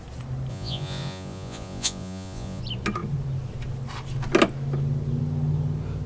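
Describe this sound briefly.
A few sharp metallic strikes and clinks as a drive-shaft U-joint clamped in a bench vise is hammered to free a stuck bearing cap.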